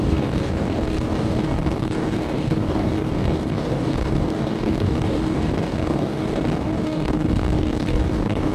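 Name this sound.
model airplane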